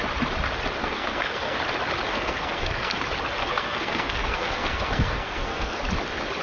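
Heavy rain falling, a steady dense hiss of drops with fine patters throughout.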